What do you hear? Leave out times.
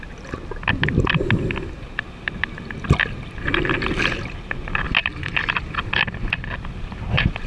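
Underwater sound picked up by a camera held just below the water surface.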